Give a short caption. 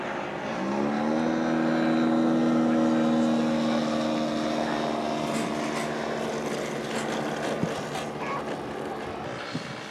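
Engine of a radio-controlled model airplane on a low pass.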